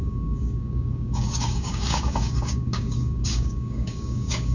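Styrofoam packing peanuts being handled and dropped into a glass beaker of acetone: a scattered series of short, scratchy squeaks and clicks starting about a second in. Under them runs the steady low hum of the fume hood's fan.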